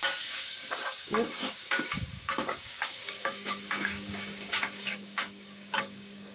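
Chicken pieces being stirred in a pot of sizzling tomato-paprika sauce: a utensil clicks and scrapes against the pot over a steady hiss. A low steady hum joins about halfway through.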